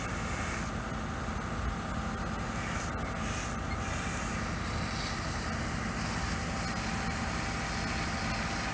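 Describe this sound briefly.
Fire engine's engine and pump running steadily, a low drone with a steady whine, under the even hiss of foam spraying from a hose nozzle onto a car.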